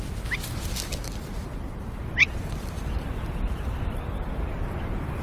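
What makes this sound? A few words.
bird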